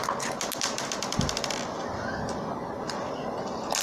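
Slime being squeezed and pressed between the hands, giving a quick run of small clicks and pops for about two seconds, then a few more clicks near the end.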